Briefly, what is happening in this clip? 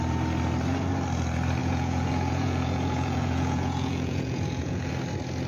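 Farm tractor's diesel engine running steadily under load while pulling a seed planter.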